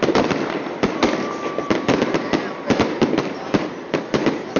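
Aerial fireworks going off in a dense barrage: sharp bangs and reports several times a second, over a continuous bed of noise.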